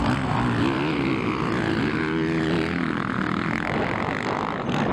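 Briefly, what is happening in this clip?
Motocross dirt bikes racing on the track, their engines revving up and falling back again and again as they climb jumps and ride the bumps.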